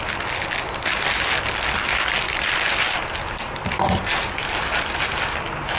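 Plastic courier mailer bag crinkling and rustling as it is handled and cut open with scissors, with scattered small clicks and one sharp, loud scissor snip about four seconds in.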